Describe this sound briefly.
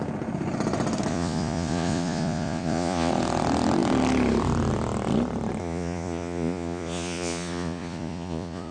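Small mini bike engines running and revving, the pitch rising and falling repeatedly.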